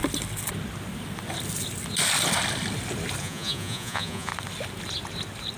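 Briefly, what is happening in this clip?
Shallow muddy water sloshing as a cast net is gathered in by hand.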